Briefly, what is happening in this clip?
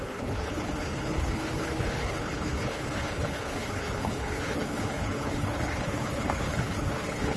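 Diesel engine of a heavily loaded Hino truck pulling slowly past, its pitch rising and falling with the revs.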